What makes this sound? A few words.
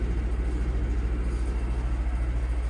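machine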